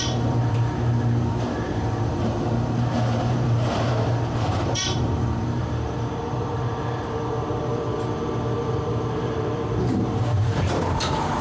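Hydraulic elevator's pump motor running with a steady hum as the car travels up. There is an occasional click, and a few clicks and squeaks near the end as the car stops and the doors open.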